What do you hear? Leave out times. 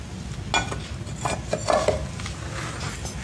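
Metal moped clutch parts being handled, giving four or five sharp metallic clinks.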